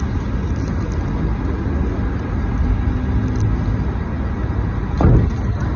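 Steady low outdoor rumble with faint crinkling of a thin plastic bottle label being peeled and unwrapped by hand. A single brief thump about four and a half seconds in is the loudest sound.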